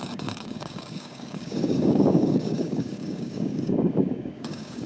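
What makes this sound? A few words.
arc welder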